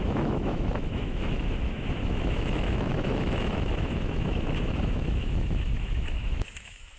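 Strong wind buffeting the camcorder's microphone: a loud, steady low rumble that drops away suddenly near the end.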